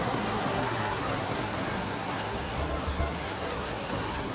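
Steady rushing noise with no clear tone, fading slightly, with a few soft low thumps about three seconds in.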